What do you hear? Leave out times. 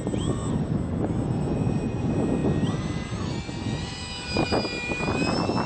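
Electric radio-controlled model Saab Viggen jet flying past: a motor whine that steps and glides in pitch with the throttle over a rushing airflow noise. It grows louder as the model passes close.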